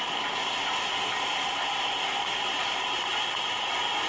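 A 20-inch Davis and Wells bandsaw running free with no cut, a steady mechanical whir holding several even tones, with a few faint ticks past the middle.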